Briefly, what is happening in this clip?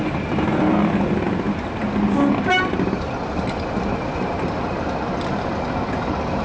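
Class 08 diesel shunter's English Electric six-cylinder engine working as it pushes a Peak locomotive along the track.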